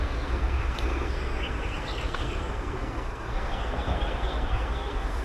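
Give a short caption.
Birds chirping in short, high calls, in scattered bouts, over a steady low rumble of outdoor ambience.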